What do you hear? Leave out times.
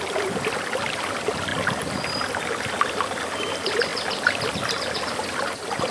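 Water running over a small waterfall: a steady rushing with frequent splashes.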